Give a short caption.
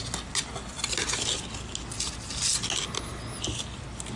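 A stiff paper tag rustling and small metal chainmail rings clicking as they are handled and the tag is fastened on.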